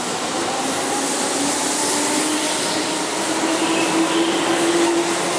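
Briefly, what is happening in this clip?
Keihan electric train pulling out along a station platform, its traction motors whining upward in pitch as it gathers speed over a steady rushing noise.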